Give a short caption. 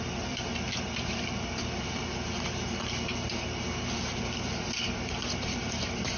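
Scattered sharp plastic clicks and short paper rustles of a cassette tape, its case and its folded paper lyric insert being handled.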